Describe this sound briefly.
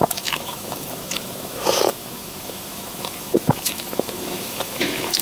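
A man chewing a mouthful of pempek, Palembang fish cake, eaten with broth: quiet mouth sounds of eating, with scattered small clicks of a spoon and fork against a bowl.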